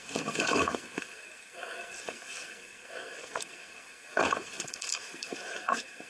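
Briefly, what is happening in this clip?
Irregular knocks and scrapes, a handful of sharper strikes among smaller ones.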